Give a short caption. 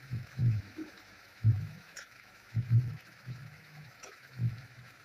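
Curd-based gravy sizzling faintly and steadily in a pan at the boil, with fried idli pieces stirred into it and a few dull knocks of the spoon against the pan.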